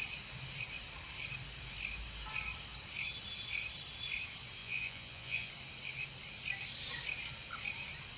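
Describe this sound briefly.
Crickets chirping: a steady, high, fast trill.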